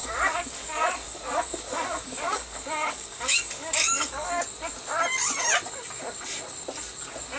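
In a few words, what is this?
puppy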